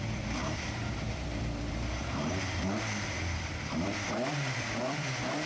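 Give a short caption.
Rally car engines revved hard: the Citroën Saxo rally car accelerates away through its gears.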